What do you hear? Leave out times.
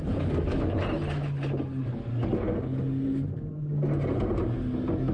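Garbage truck engine idling steadily, heard at the rear-loader hopper, with repeated knocks and thuds of trash bags and carts hitting the hopper.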